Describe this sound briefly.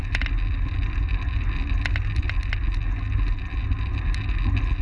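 Loud, steady wind rumble on the microphone of a camera riding on a track bike at speed, over a steady whir from the moving bike.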